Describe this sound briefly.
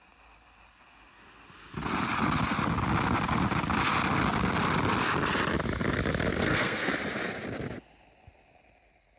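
Vulcan "Jumping Jelly Beans" F2 fountain burning.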